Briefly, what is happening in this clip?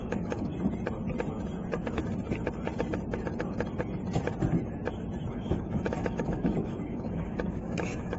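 Crows tapping and pecking on a skylight and roof: irregular light taps and clicks with a few louder knocks, over a faint steady hum.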